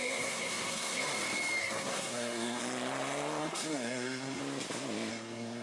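Mitsubishi Lancer Evo IX rally car's turbocharged four-cylinder engine at full throttle as it passes close over loose gravel, tyres hissing on the stones, then pulling away with rising revs broken by two quick upshifts, about three and a half and four and a half seconds in.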